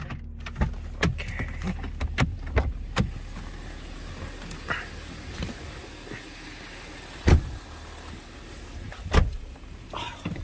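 Car doors and cabin being handled as people climb out and back in: a run of clicks and knocks, then two heavy door thuds about seven and a half and nine and a half seconds in, over a steady low hum.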